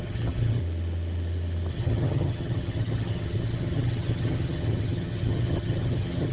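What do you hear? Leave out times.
Boat engine running steadily, heard on board as a constant low drone that holds the same pitch and level throughout.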